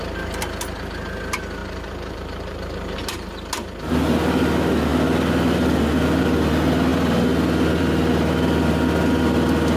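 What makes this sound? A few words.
tractor engine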